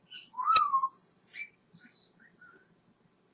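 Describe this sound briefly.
African grey parrot whistling and chirping in a string of short notes.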